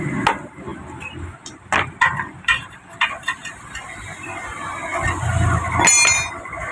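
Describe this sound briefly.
Cordless impact wrench hammering on a Honda Vario scooter's exhaust mounting bolts: many short bursts.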